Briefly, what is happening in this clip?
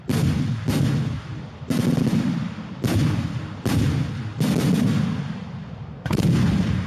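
Daylight fireworks display.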